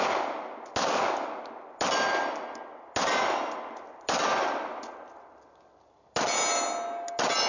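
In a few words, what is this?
pistol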